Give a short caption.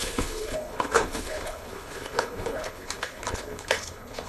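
Plastic wrapping torn and crinkled off a Panini Limited football card box as it is opened, with handling clicks and rustles.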